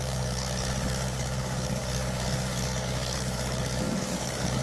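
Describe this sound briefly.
Shibaura SD4000 tractor's diesel engine running hard while it pulls a trailer loaded with rice sacks across a muddy rice field.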